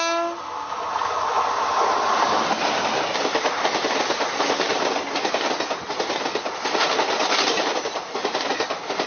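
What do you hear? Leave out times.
Indian Railways passenger train passing close by at speed: a steady rushing noise with the rapid clatter of coach wheels over the rail joints.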